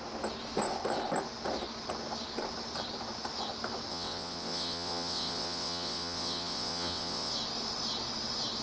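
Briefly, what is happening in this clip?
Insect chorus.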